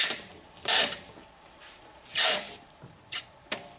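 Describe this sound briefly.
A heavy black cherry log being rolled over on a sawmill bed with a cant hook.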